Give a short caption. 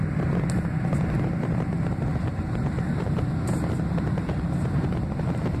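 Steady engine and airflow noise inside the cabin of a Boeing 767-300ER climbing after takeoff, from its two General Electric CF6-80C2B6 turbofans, heaviest in a deep low rumble.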